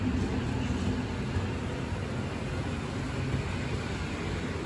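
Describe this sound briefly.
ED72A electric multiple unit pulling out of the station past the platform: a steady rumble of wheels and running gear on the rails.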